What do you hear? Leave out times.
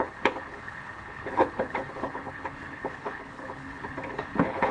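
Knob screws being hand-tightened through the plywood panel of a wooden scorer's table to join two sections: irregular light knocks, taps and scrapes of hands and fittings on wood.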